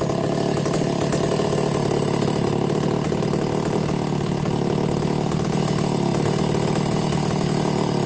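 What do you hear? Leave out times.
Stihl 066 two-stroke chainsaw with a homemade exhaust pipe and baffle, running.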